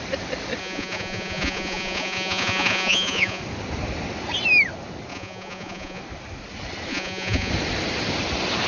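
Ocean surf breaking and washing around a wader, swelling about two and a half seconds in and again near the end. Two short high cries cut through the wash a little over a second apart.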